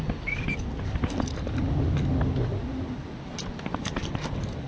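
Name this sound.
hand tools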